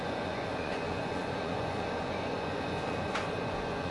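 A steady machine hum carrying a few faint steady tones, with a single light click about three seconds in.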